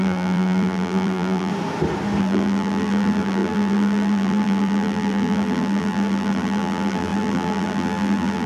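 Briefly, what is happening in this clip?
Electric stand mixer motor running steadily while mixing boilie paste from eggs, flours and fish meal.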